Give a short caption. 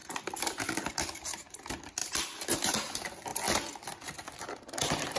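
Cardboard collector box being opened and its clear plastic insert tray handled: an uneven run of rustles, scrapes and clicks of cardboard and stiff plastic.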